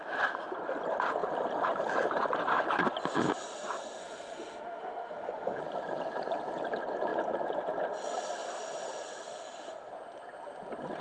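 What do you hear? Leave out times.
Scuba diver breathing through a regulator underwater.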